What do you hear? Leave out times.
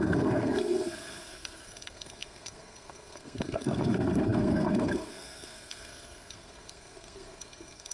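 Scuba diver breathing underwater through a regulator.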